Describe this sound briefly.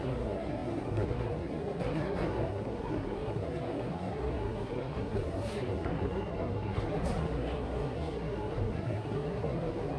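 New York City subway car (G train) running, heard from inside the car: a steady low rumble of wheels on the rails.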